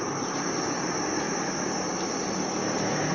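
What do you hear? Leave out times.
Jet engines of a Lion Air Boeing 737 rumbling on the landing roll along a wet runway, heard from a distance.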